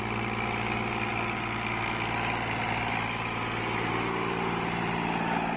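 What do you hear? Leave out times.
Farm tractor's diesel engine running steadily while it pulls a rotavator through the soil, growing a little louder as it comes closer over the first two-thirds.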